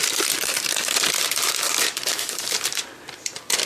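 Crinkling and rustling of clear plastic packaging as a packet of sticker sheets is handled and opened, easing off about three seconds in.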